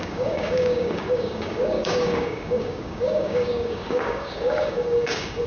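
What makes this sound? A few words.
bird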